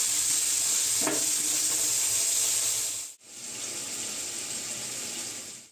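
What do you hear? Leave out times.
Food sizzling steadily in hot oil in a pan while it is stirred, with scattered short scrapes and knocks of the spatula against the pan.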